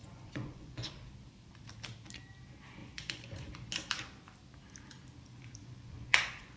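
Small plastic clicks and knocks as batteries are pressed into a battery holder and the holder is shut into a plastic remote-control case, with one louder snap near the end.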